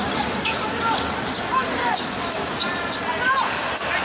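Live basketball game sound on a hardwood court: the ball being dribbled, with short sharp sneaker squeaks and a steady murmur of the arena crowd.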